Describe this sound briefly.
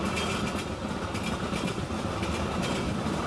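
Passenger train passing at speed, its wheels clattering on the rails: a steady rumble with many fast clicks.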